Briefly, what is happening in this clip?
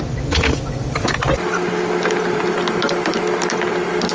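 Wooden spoons knocking against a steel pot of boiling water.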